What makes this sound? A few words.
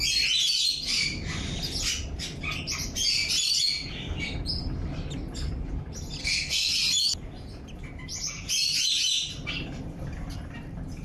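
bird chicks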